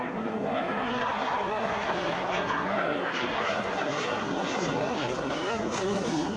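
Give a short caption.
Eurofighter Typhoon's twin EJ200 turbofan jet engines, loud and steady as the fighter flies overhead.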